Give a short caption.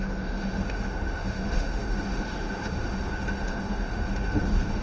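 Motor traffic on a busy road, with a steady engine hum running throughout.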